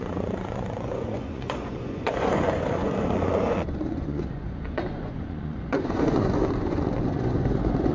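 Skateboard wheels rolling over patterned concrete paving tiles, a steady gritty rumble with a few sharp clicks along the way.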